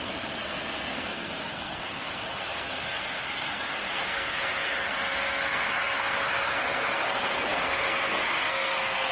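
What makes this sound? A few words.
jet airliner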